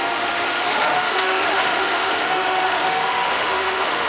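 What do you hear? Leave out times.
Yanmar tractor's diesel engine and drivetrain running at a steady travelling speed, heard from inside the cab, with a steady whine and constant mechanical rattling.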